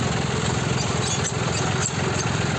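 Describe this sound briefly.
John Deere 5310 tractor's three-cylinder diesel engine running steadily while driving, heard from the driver's seat.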